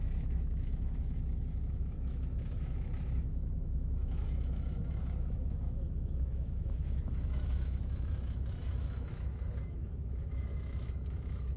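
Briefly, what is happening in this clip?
A fishing boat's engine running steadily with a low hum, with a hiss that comes and goes over it.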